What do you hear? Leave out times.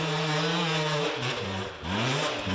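Off-road dirt bike engines revving hard, the pitch rising and falling again and again as the bikes are throttled up a slippery climb.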